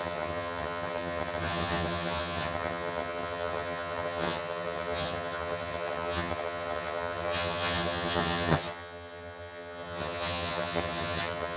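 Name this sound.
arc welder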